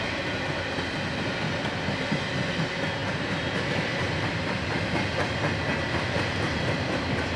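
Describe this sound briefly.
Double-stack intermodal well cars of a freight train rolling past.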